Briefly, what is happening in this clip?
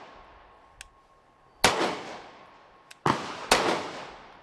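Five shots from a Canik Mete MC9 9mm pistol, fired one at a time and unevenly spaced.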